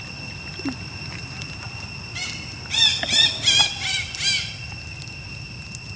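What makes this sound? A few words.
monkey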